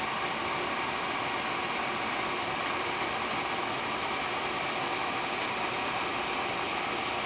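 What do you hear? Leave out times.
Power Flame commercial oil burner running steadily with its newly replaced blower motor: an even, unbroken machine noise with a few steady tones through it.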